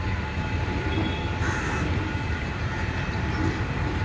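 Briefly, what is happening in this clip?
Diesel multiple unit power car idling at a standstill: a steady low engine rumble with a thin, steady whine over it.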